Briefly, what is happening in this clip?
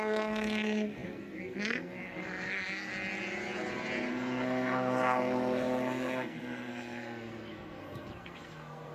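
Race cars' engines running hard as several cars pass one after another on a road course.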